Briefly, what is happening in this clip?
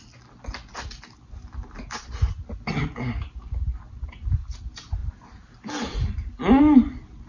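Close-miked chewing of a mouthful of seafood-boil food, with wet lip-smacks and mouth clicks. A few short hums break in.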